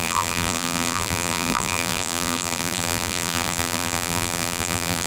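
Sorrel tobiano filly walking under saddle on pasture grass: faint, irregular hoof falls and small clicks, one sharper click about one and a half seconds in.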